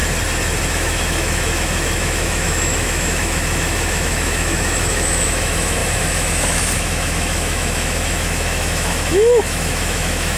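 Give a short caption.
Kobelco SK045 excavator running steadily as it tracks off the side of a lowboy trailer, a deep engine hum throughout.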